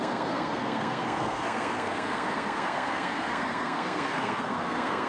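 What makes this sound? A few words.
road traffic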